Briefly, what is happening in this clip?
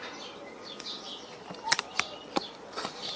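Small birds chirping: a steady run of short, high chirps in quick succession.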